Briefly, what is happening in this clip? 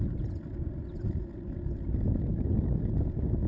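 Wind noise on the microphone of a camera riding on a moving bicycle, with tyre noise on the asphalt trail, rising and falling as the pace changes. A few sharp clicks from the bike cut through it.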